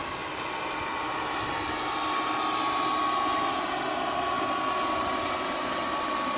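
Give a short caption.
Model turbine engine of a radio-controlled scale Sikorsky S-64 Skycrane helicopter running with a steady high-pitched whine.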